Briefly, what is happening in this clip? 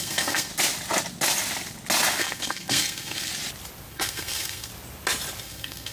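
Long-handled hoe chopping into hard, dry earth.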